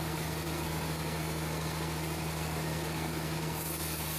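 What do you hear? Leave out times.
Large sawmill saw running steadily with a low mechanical hum as it cuts lengthwise through a trembesi (rain tree) log on the carriage.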